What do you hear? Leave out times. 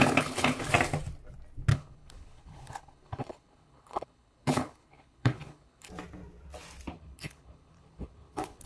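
A boxful of twist-wrapped mini chocolate bars in foil and plastic wrappers tipped out onto a wooden table.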